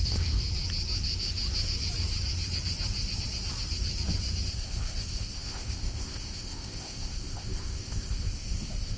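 Cicadas singing: a steady, high buzzing with a fast pulsing texture, over a low rumble.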